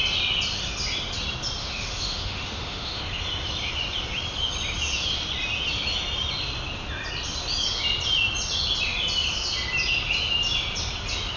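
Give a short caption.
Spring woodland birdsong: several small birds singing at once, with rapid trills and chirps that go on without a break, over a low steady background rumble.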